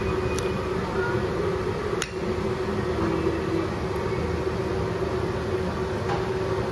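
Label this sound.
cutlery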